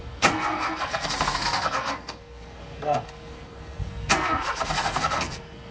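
Chevrolet Chevy 500's 1.6 engine cranked on the starter twice, each try lasting about a second and a half, without catching.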